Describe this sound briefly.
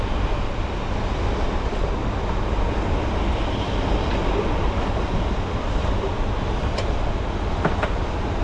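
Hangkai 12 hp outboard motor on a small boat running steadily, mixed with rushing water from a strong outflow current.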